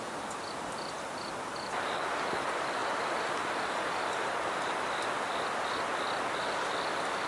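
Crickets chirping, about three short high chirps a second. About one and a half seconds in, a steady hiss sets in and carries on, louder than the chirping.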